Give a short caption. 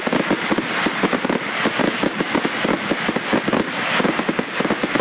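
Fireworks display with white crackling stars and ground fountains: a dense, unbroken crackle of many small rapid pops.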